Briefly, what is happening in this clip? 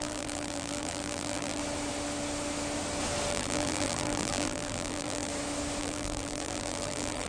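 Vacuum truck's suction blower running loud and steady with a constant droning hum as it sucks debris out of an underground vault through a large hose.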